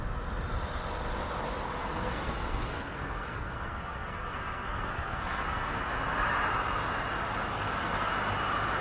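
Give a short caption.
Lockheed Martin F-22 Raptor on landing approach with gear down, its twin Pratt & Whitney F119 turbofans whining and growing steadily louder.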